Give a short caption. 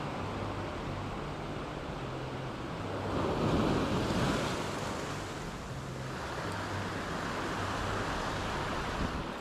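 Small sea waves washing in and breaking over a rocky, seaweed-covered shore in a steady wash of surf.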